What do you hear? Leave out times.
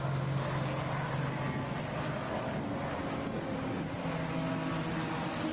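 Steady drone of distant piston engines, its pitch shifting slowly.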